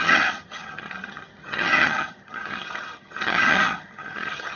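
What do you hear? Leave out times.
Kukri blade being sharpened by hand.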